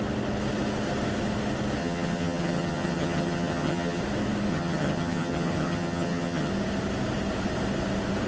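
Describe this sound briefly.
Steady road noise inside a moving car at highway speed.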